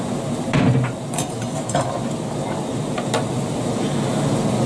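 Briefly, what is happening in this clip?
A few sharp knocks and clatters of a plate being fetched from a kitchen cupboard.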